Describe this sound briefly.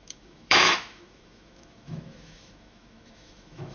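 Double-sided 3M tape and a smartphone battery being handled: scattered light clicks and taps, with a few short sharp rasps.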